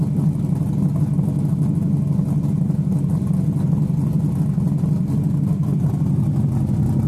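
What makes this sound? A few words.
car exhaust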